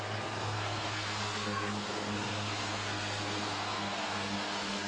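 Outdoor crowd chatter over a loud, steady rushing noise with a low hum.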